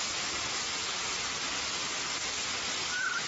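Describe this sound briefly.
Heavy rain falling, a steady hiss throughout.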